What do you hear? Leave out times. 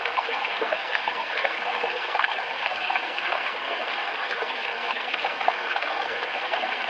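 Small brook trickling and splashing over a low rocky step into a shallow pool, a steady babble of running water.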